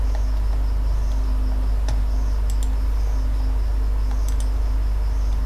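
Steady low electrical hum with a faint pulsing high chirp behind it, broken by a few scattered sharp clicks.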